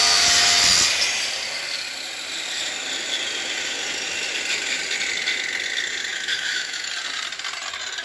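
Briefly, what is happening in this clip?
Angle grinder with a 6 mm grinding wheel grinding a hollow into a thick steel blade clamped in a vise, a loud steady whine with two short lighter moments.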